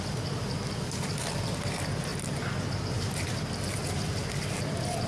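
Steady outdoor background noise with scattered faint clicks and rustles, and a faint steady tone near the end.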